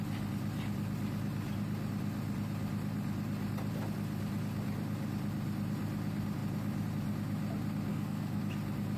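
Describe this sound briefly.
1998 Chevrolet Malibu engine idling steadily with the hood open, just after a cold start in −7 °F weather.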